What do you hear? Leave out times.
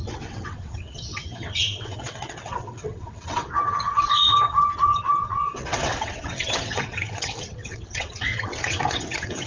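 Water splashing and sloshing in a plastic basin as a bird is dipped and rubbed by hand to soak its feathers through, with small irregular splashes and drips.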